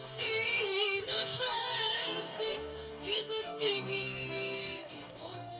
Unnamed Road, Tamra, ישראל - singing in a park